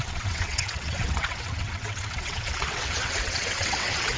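Small lake waves lapping and trickling among shoreline rocks, with wind rumbling on the microphone.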